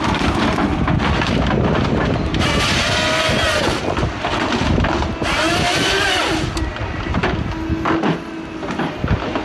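Tigercat tracked harvester at work: wood cracking and snapping as its head grabs and processes stems. Two loud bursts with a wavering pitch come about two and five seconds in as the head works through a stem, over the machine's running engine.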